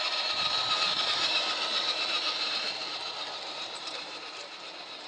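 Radio-controlled model articulated lorry driving past, its drivetrain giving a steady high whine over tyre hiss on tarmac, loudest about a second or two in and then fading as it moves away.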